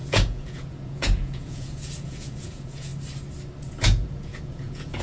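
Baseball trading cards being handled: four soft clicks and taps spread apart as cards are flipped off a stack in the hands, over a faint steady low hum.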